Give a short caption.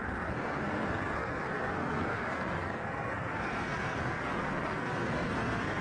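Steady rush of airflow over a Parkzone Radian glider gliding with its motor off. It ends in a few sharp knocks and scrapes as the glider touches down in grass and stops, leaving only a faint hiss.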